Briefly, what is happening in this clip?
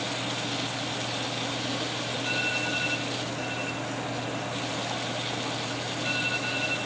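Chopped beef sizzling steadily as it fries in a cast-iron skillet.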